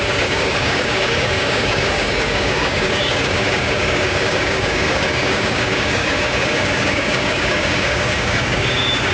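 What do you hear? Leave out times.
Electric mixer-grinder motor running steadily, blending fruit into a juice in its plastic jar.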